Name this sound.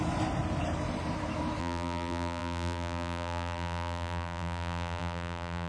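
water splashing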